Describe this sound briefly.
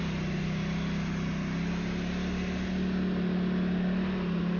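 Quad (ATV) engine running steadily under way off-road.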